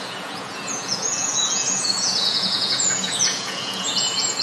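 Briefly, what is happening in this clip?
Songbirds singing and calling: many overlapping high-pitched chirps, whistles and fast trills, coming in busy clusters with short lulls.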